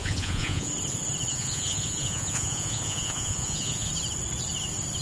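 Countryside insects: a steady high-pitched insect drone sets in about half a second in, over a fast, repeated chirping.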